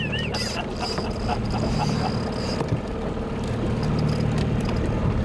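Boat engine running steadily at trolling speed, with a few sharp knocks from the deck, the loudest about two and a half seconds in.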